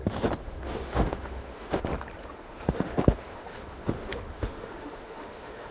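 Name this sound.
footsteps, stream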